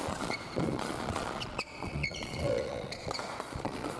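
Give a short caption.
A badminton doubles rally: sharp racket strikes on the shuttlecock at irregular intervals, mixed with short squeaks of shoes on the court floor.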